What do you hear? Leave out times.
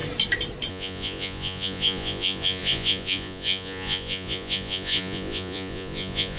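A fork beating raw eggs in a ceramic plate.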